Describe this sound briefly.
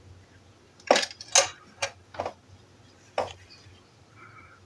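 Parts of a toy train engine being handled and pulled apart: scattered clicks and taps of small parts against each other and the tabletop.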